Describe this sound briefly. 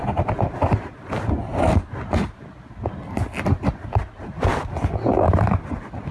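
Toy packaging being worked open with hands and tools: irregular knocks, clicks and scraping, with a couple of longer rustling scrapes.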